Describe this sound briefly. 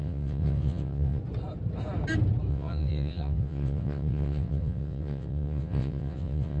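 Steady low rumble of a small Suzuki car's engine and tyres, heard from inside the cabin while it drives along a road.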